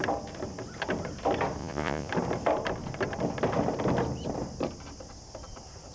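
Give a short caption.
Plastic trough feeder parts clattering and rattling in bursts as they are handled and screwed together, over a steady high insect drone.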